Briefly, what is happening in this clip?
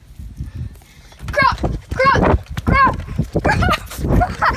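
Bumps and knocks of a handheld phone being jostled as its holder runs about on grass, with short bursts of kids' voices shouting now and then.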